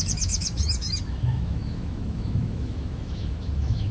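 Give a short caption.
A caged brown-throated sunbird (sogon) singing vigorously.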